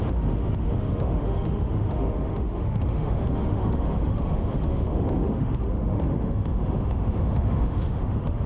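Motorcycle riding at road speed, heard from a camera mounted on the bike: steady engine and road noise under heavy wind rush on the microphone.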